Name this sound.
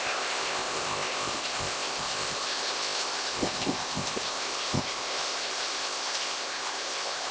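bus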